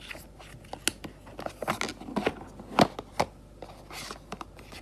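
Irregular plastic clicks and taps of a spare Insta360 X3 battery being handled and lifted out of its hard plastic battery case, the sharpest click about three seconds in.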